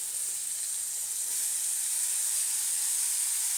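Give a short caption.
Vegetables frying in oil in an aluminium kadhai, a steady sizzle muffled under the lid.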